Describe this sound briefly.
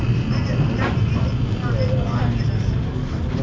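Outdoor street ambience: people's voices in the background over a steady low rumble.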